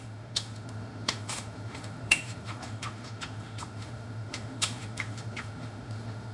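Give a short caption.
Close-miked mouth sounds of a person chewing food: irregular wet clicks and lip smacks.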